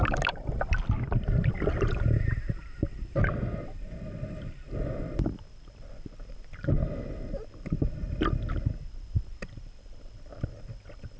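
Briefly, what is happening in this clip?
Underwater noise heard through a waterproof camera housing: uneven rushing and gurgling of water with many sharp clicks and knocks as the speargun and its line are handled.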